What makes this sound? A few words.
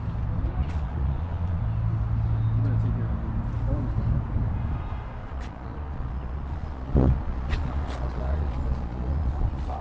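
engine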